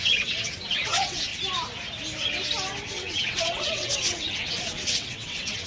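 A flock of budgerigars chattering: many short chirps and warbling calls overlapping continuously.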